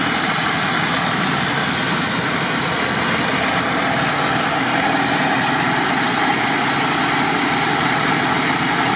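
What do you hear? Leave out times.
Engine-driven flood pump running steadily at a constant pace.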